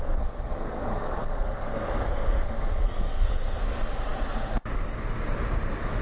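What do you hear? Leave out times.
Boeing 777 freighter's two GE90-110B1L turbofans running at taxi power as it rolls along the taxiway: a steady jet rumble and hiss.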